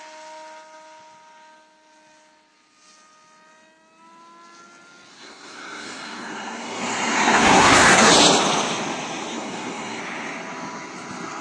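Electric motor and propeller of a radio-controlled model airplane in flight: a steady whine that rises a little in pitch as the plane comes closer, swelling into a loud rushing pass about seven and a half seconds in, then fading.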